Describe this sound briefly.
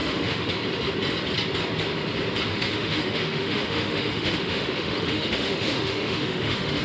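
Freight train of loaded open wagons rolling past close by: a steady rumble of steel wheels on rail with rapid clicking over the rail joints.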